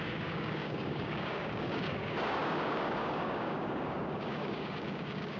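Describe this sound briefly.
Battle sound of explosions.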